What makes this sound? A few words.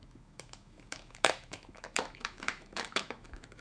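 plastic bag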